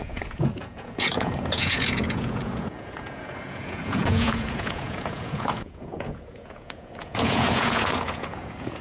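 A car tyre rolling over brittle objects on asphalt and crushing them, in several separate bouts of crunching and cracking: a spell of crackling about a second in, a single sharp crack a little after four seconds, and the loudest, longer crunch a little after seven seconds, likely eggs whose shells are crushed under the tyre.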